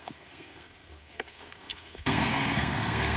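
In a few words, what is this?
backhoe loader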